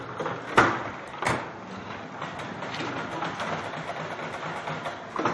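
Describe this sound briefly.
Several manual typewriters clicking and clattering as the typists set the left and right margin stops on their carriages.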